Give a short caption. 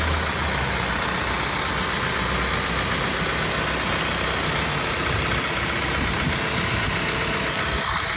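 Diesel truck engine idling steadily.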